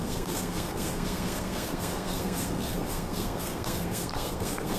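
A metal instrument-assisted soft-tissue tool scraping over bare skin on the lower back. It makes faint, quick, short rasping strokes, several a second.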